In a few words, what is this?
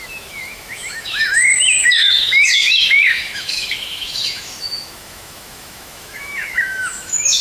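songbird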